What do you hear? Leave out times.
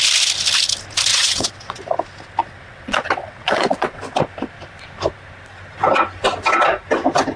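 Wooden cutting-board blank and iron pipe clamps being handled in a glue-up: scattered knocks and clicks of wood against metal, with clamp parts rattling and scraping.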